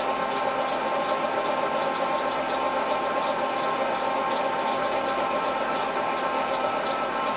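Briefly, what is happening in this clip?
Milling machine running steadily, its spindle turning a boring head that opens up a drilled hole in a stainless steel crank web, with a steady hum carrying several constant tones.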